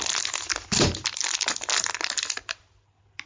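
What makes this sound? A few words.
plastic packet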